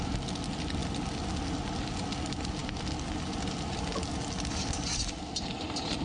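Steady roar of a high-pressure gas burner under a wok, with egg and vegetables sizzling. Near the end the metal spatula scrapes and clatters against the steel wok.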